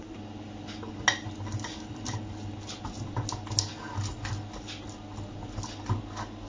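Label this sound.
pastry brush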